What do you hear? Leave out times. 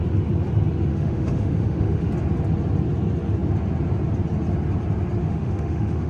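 Steady drone of a Massey Ferguson 5S.145 tractor pulling a Massey Ferguson 1842S small square baler through wheat straw, heard from inside the tractor cab.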